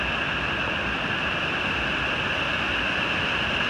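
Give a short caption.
Steady rushing of a waterfall and the river below it, an even noise that goes on without a break.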